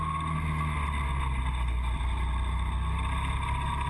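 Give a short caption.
Go-kart engine accelerating along the straights.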